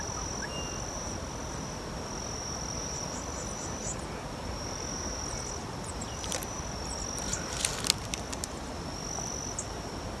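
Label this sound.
insect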